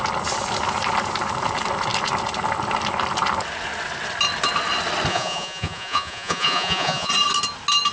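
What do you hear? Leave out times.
A metal ladle clinking and scraping against a metal cooking pot as food is stirred, each strike leaving a short metallic ring.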